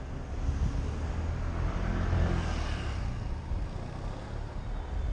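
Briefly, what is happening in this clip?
Street traffic heard from a moving bicycle, under a steady low rumble.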